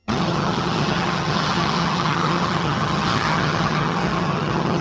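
Boeing 737-800 jet engines (CFM56-7B turbofans) running with a steady, even roar that cuts in abruptly about a quarter second in after a moment of silence.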